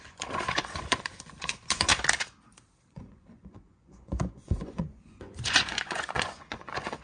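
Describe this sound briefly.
Repositionable stickers being peeled off their plastic backing sheet and handled.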